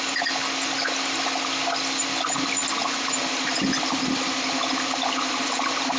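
Wet chewing and mouth sounds of someone eating juicy lansones fruit, with scattered small clicks as the thin peel is pulled off, over a faint steady hum.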